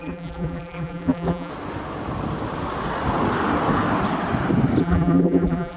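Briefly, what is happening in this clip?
Wind buffeting the microphone of a camera riding along on a moving bicycle, a low uneven rumble that swells and dips. Short high chirps come and go faintly above it.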